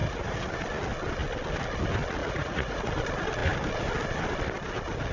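Steady roar of strong storm wind buffeting a car, heard from inside the cabin, with a low rumble underneath.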